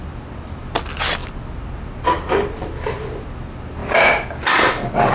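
A small wooden box and its lid being handled on a desk: a sharp click, then several knocks and scrapes of wood, loudest about halfway through.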